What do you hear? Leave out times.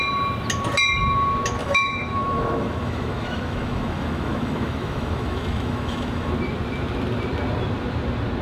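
A train rolling past on the rails with a steady low rumble.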